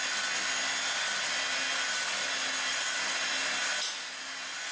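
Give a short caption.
Eibenstock electric paddle mixer switched on and running, its motor giving a steady whine as the paddle stirs a sandy mortar mix in a tub.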